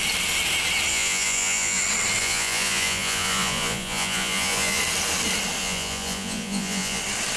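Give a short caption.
N-scale model trains running along the track past the camera: a steady whir of the small motors and wheels on the rails.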